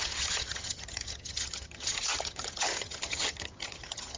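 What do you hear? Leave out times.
Foil trading-card pack wrappers being torn open and crinkled, with cards being handled and sorted in between. There are irregular crackles and rustles throughout, with sharper tearing strokes scattered among them.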